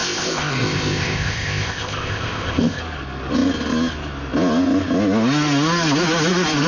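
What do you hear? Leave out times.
1996 Honda CR125's 125cc two-stroke single-cylinder engine being ridden, revving up and down again and again as the throttle opens and closes.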